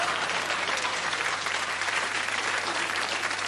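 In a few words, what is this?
audience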